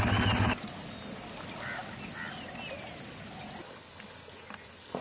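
A small engine running with a fast, even chugging beat, cut off suddenly under half a second in. After it come faint bird chirps over quiet outdoor background and one short click near the end.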